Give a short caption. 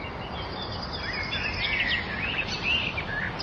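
Several songbirds chirping and singing over a steady hiss of wind through grass.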